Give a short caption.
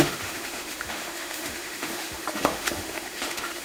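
Chicken curry with potatoes bubbling and crackling in a pot on a gas stove.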